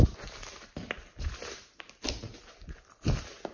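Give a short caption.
Hands squeezing and stretching a large mass of glossy slime: irregular sticky squelches, crackles and pops.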